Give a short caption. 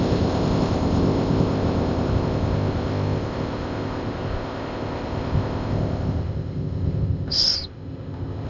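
Ocean surf washing in steadily.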